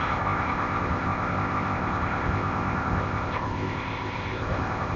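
Steady static hiss from an RCA A25 vacuum-tube shortwave radio's loudspeaker while it is tuned to a signal generator during shortwave band alignment. A short steady whistle sounds for about a second past the middle.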